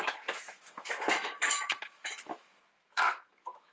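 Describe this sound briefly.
Plastic coffee filter cone being handled and set on a countertop: a run of clicks and knocks.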